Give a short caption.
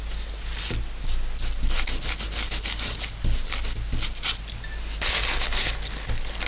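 Irregular light clicks, clinks and scratchy rustles of small metal watch parts being handled at a bench while a wristwatch is worked on.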